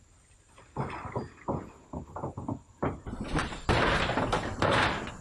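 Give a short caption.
Wooden plank door being knocked and shaken.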